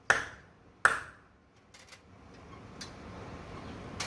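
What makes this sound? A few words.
metal knock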